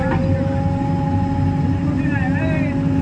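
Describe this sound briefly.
JCB 3DX backhoe loader's diesel engine running steadily with a held whine while the backhoe arm lifts a bucket of sand and swings it over a trailer.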